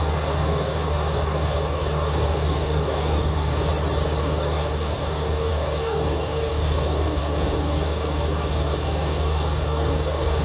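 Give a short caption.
Kubota BX2380 compact tractor's three-cylinder diesel engine running steadily under load, driving a front-mounted Kubota BX2816 snowblower as it throws snow from its chute.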